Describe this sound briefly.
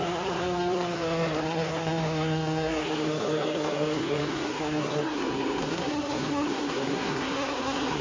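Pro stock semi truck's diesel engine running flat out under heavy load as it drags a weight-transfer sled, a steady deep drone.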